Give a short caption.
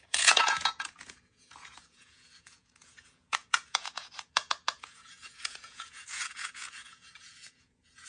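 Plastic toy fruit being handled and cut apart with a plastic toy knife: bouts of scratchy rasping as the hook-and-loop joined pieces pull apart, with plastic clicks and rubbing in between.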